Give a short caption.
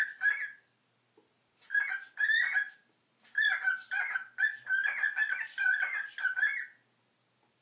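Cockatiel warbling and chattering in quick runs of short whistled notes.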